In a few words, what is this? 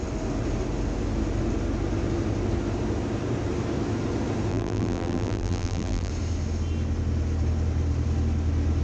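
bus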